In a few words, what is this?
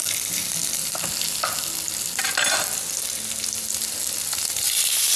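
frying pan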